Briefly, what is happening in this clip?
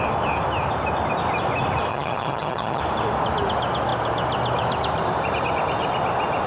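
Small birds chirping and trilling in short, rapid repeated phrases over a steady outdoor background hiss.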